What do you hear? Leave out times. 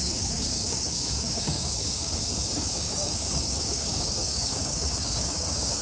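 A dense chorus of summer cicadas singing in the trees: one high, steady buzz that doesn't let up.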